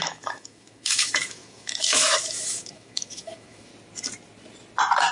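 A few short rustles and knocks as chopped toasted pecans are tipped out of a small plastic manual chopper onto parchment paper and the chopper jar is handled again. The loudest clatter comes near the end.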